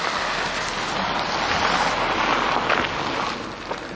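A car driving past close by, its tyre and engine noise swelling and then fading near the end.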